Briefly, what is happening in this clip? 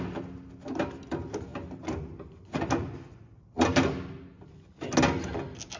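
Starter motor being worked into a tight hole in a midplate and bellhousing, its metal case knocking and scraping against the edge of the opening.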